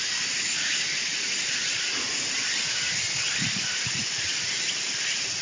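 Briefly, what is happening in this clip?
Steady high-pitched hiss of outdoor ambience.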